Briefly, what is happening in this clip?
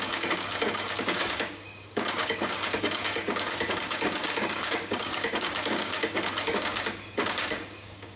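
Automatic prong snap button machine running with a fast, dense mechanical clatter.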